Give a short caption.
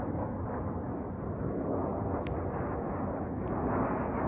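Airplane flying overhead.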